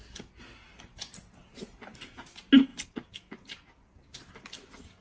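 Eating at a table: soft chewing and small scattered clicks of chopsticks against bowls, with one short, louder mouth sound a little before the middle.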